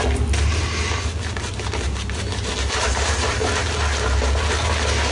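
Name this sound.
shaving brush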